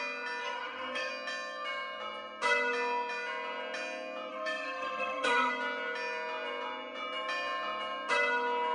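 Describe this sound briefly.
A ring of four hand-rung church bells pealing in continuous overlapping strikes.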